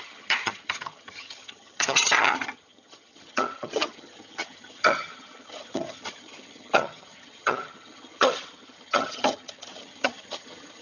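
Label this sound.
knocking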